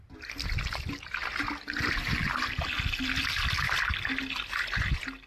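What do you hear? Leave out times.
Water poured from a metal pot, splashing and trickling over a plucked whole turkey and a stone slab as a hand rinses the carcass.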